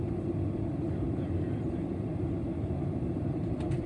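Steady low drone of engine and airflow noise inside the passenger cabin of a WestJet Boeing 737 on its final approach.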